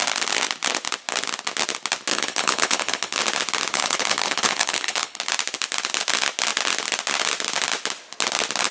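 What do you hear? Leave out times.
Ground fountain firework spraying crackling stars.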